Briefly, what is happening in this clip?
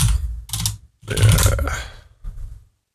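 Typing on a computer keyboard.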